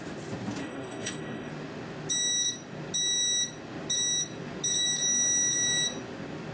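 Fire-Lite FireShield fire alarm control panel's piezo buzzer beeping four times, three short beeps and a longer one of over a second, as the controls inside its opened door are worked. Under it a steady hum, most likely a room fan.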